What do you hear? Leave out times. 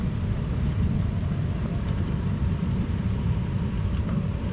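Wind buffeting the microphone as a steady low rumble over faint street ambience.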